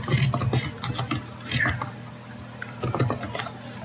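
Typing on a computer keyboard: a quick run of keystrokes in the first second and a half, a few more about two seconds in, then another short run about three seconds in.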